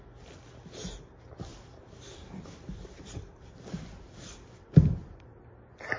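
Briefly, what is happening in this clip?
Boxer dog burrowing her head and paws under a plush dog bed.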